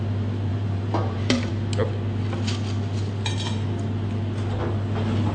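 Scattered light clinks and taps against a stainless steel bowl as frozen, coated tomato spheres are handled and lifted out of it, with a quick rattle of knocks near the middle. A steady low hum runs underneath.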